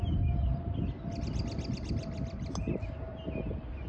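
Birds chirping, with a quick trill just past the middle, over an irregular low rumble of wind on the microphone. About three-quarters of the way through comes a single light click of a putter striking a golf ball.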